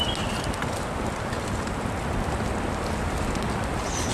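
Wood campfire crackling, with a steady low rumble and a few sharp pops. Brief faint high whistles come in near the start and near the end.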